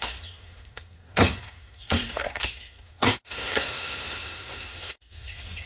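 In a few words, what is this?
chopping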